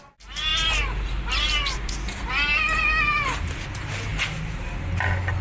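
A hungry stray kitten meowing three times, each call rising then falling in pitch, the third the longest. Two sharp taps follow near the end.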